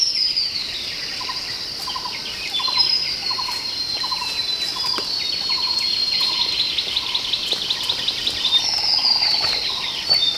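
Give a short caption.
Forest birds singing.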